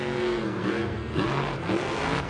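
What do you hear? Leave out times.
Monster truck's supercharged V8 revving hard, its pitch climbing and dropping again and again as the driver works the throttle.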